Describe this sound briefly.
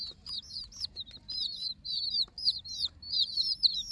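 A flock of domestic chicken chicks peeping nonstop, many short high cheeps overlapping into one continuous chorus.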